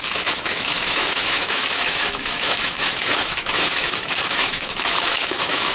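Foil blind bag of a wrestling Mystery Minis figure crinkling as fingers squeeze and feel the figure through it: a steady run of small crackles and crinkles.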